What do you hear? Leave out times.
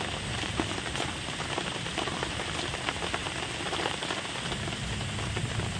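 Wood cooking fire crackling: sharp, irregular pops over a steady hiss.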